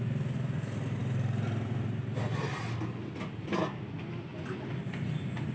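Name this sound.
road traffic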